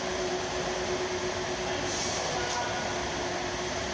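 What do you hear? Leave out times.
Steady hum and rushing noise of running workshop machinery.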